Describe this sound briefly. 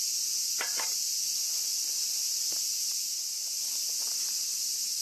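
Steady, high-pitched insect chorus.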